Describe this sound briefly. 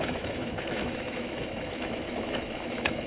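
Ibis mountain bike rolling down a dry dirt singletrack: steady rumble of tyres and wind on the microphone, swelling and easing, broken by bursts of sharp rattling clicks from the bike over bumps.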